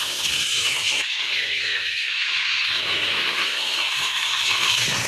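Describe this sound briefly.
Hornby OO-gauge model Class 37 locomotive running on track: a steady whirring hiss from its small electric motor and its wheels on the rails.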